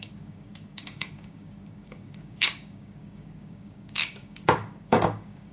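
Hand crimping pliers clicking as an insulated pin terminal is crimped onto a wire end. There is a cluster of small clicks about a second in, then four louder sharp clicks over the next few seconds.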